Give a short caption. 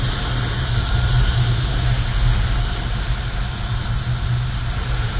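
Steady wind noise from the airflow over the camera microphone in paraglider flight: a low rumble with an even hiss above it.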